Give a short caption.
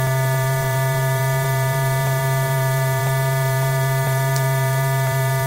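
Steady low electrical hum with a few fainter steady tones above it and faint scattered ticks: the background hum and noise of an old film soundtrack.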